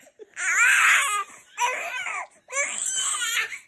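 Baby vocalizing in three loud, high-pitched outbursts, each half a second to a second long, somewhere between a cry and an excited squeal.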